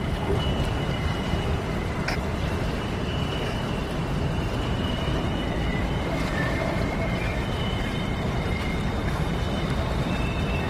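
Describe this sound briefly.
Freight train of double-stack container cars rolling across a steel trestle bridge: a steady low rumble of wheels on rails, with high-pitched squeals from the wheels coming and going.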